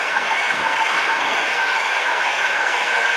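InterCity 225 express (Class 91 electric locomotive, Mark 4 coaches and driving van trailer) passing at speed on the fast line: a steady loud rush of wheels on rail with clickety-clack, and a steady high ringing tone running through it.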